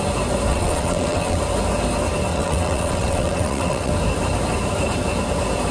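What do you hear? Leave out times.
Boat engine running with a steady drone: a deep rumble and a constant hum that does not change.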